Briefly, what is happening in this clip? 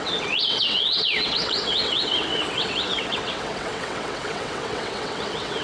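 A male common rosefinch singing.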